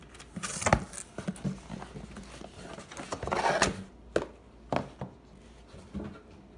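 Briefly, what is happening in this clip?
A cardboard shipping box being cut open and unpacked: a knife slitting the packing tape, the flaps pulled open, and packing paper crinkling and tearing. It comes as an irregular run of scrapes, rustles and sharp knocks.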